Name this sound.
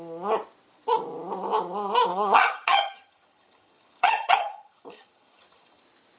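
dog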